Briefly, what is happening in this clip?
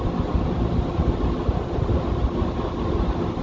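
Steady mechanical hum with a few held tones over a low rumble, unchanging throughout.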